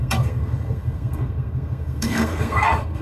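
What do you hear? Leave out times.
A spoon stirring vermicelli and milk in a metal kadai, clinking against the pan now and then.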